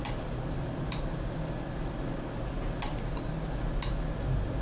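Four sharp computer mouse clicks, unevenly spaced, over a faint steady low hum.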